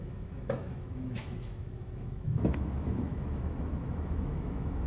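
Steady low rumble of street traffic around a bus station, with three short sharp clacks, at about one, one and a half and near three seconds in.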